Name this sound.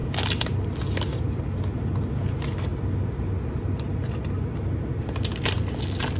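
snack wrapper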